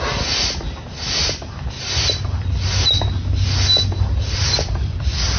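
Hand-operated stick air pump worked in steady up-and-down strokes, a rush of air hissing with each stroke, about eight strokes a little under a second apart, as it inflates a quick-set pool. A faint squeak from the pump sounds on a couple of strokes.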